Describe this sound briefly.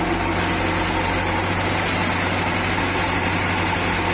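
JCB 3DX backhoe loader's diesel engine running while the backhoe arm digs sand.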